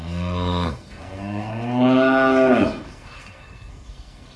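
A cow mooing twice: a short call, then a longer, louder one whose pitch drops as it ends.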